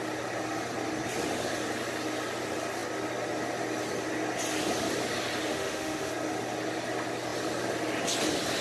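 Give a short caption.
Carpet-cleaning machine running steadily on stair carpet, a steady motor hum with a hiss and occasional sharper passes of the tool.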